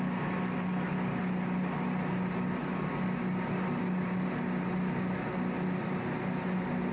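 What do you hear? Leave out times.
Sawdust grinding plant running: the wood-powder grinding mill and its air-conveying blower give a loud, steady machine drone with a rushing hiss of air and material over it.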